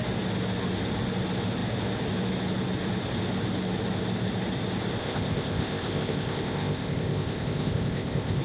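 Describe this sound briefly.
Cabin noise inside an Embraer E175 taxiing. The General Electric CF34 turbofans are heard at taxi power as a steady rumbling hum under a constant high whine, with no change in power.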